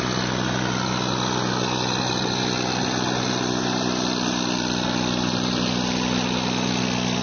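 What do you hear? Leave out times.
Diesel farm tractor engine running at steady revs under load while it pulls a trolley heaped with soil.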